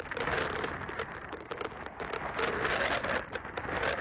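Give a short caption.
Category 4 hurricane winds driving heavy rain, gusting hard against the microphone.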